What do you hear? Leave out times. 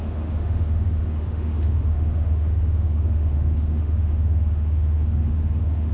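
Steady low rumble of a passenger vehicle driving, heard from inside the cabin: engine and road noise with a faint steady hum.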